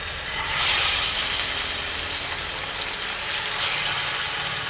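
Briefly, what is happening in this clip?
Food frying in hot oil in a pan, sizzling steadily.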